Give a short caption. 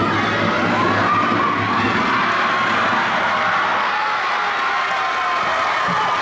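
Futsal ball kicked and bouncing on a wooden indoor court, with echoing shouts from players and spectators.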